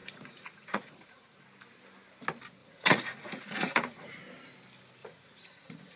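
A canoe paddle knocking against the canoe several times, the loudest knock about three seconds in, followed by a short splash of water.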